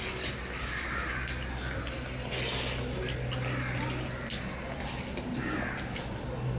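Fingers mixing and squishing rice with curry on a steel plate: soft wet squelches with scattered small clicks against the metal. A steady low hum runs underneath.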